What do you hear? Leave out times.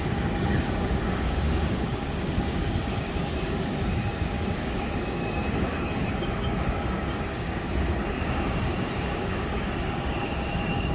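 Steady airport apron noise.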